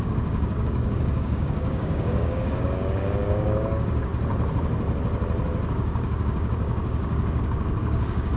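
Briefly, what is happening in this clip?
Honda Navi scooter running through city traffic, with a constant rush of road noise.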